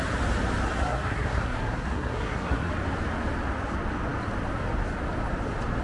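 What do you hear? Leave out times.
Steady city street ambience: the even hum of road traffic, with no single vehicle or event standing out.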